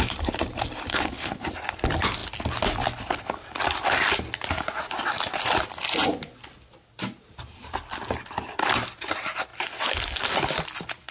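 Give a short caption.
Cardboard trading-card boxes and their plastic shrink-wrap being torn open by hand: irregular ripping and crinkling, with short pauses between.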